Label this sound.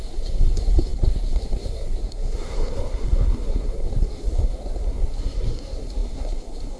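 wind noise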